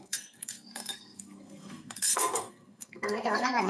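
Stainless steel plates and dishes clinking and clattering in a run of sharp knocks, the loudest clatter about two seconds in. A voice briefly near the end.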